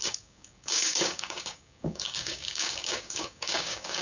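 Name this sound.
plastic sleeve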